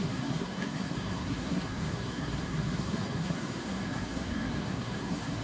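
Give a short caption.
Steady engine drone from emergency vehicles.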